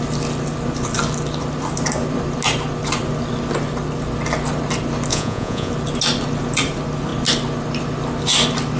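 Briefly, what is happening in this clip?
Close-miked eating sounds of a man eating fried chicken wings: scattered lip smacks and wet chewing clicks.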